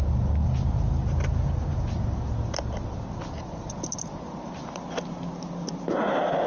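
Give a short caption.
Aluminium foil crinkling and tearing with scattered small crackles as hands pull open a foil-wrapped leech trap.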